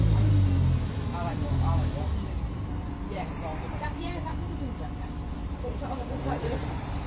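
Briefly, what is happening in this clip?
Diesel engine of a MAN 18.240 bus with an Alexander Enviro 300 body, heard inside the passenger cabin, running with a steady low drone.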